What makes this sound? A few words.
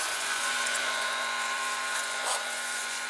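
sprayer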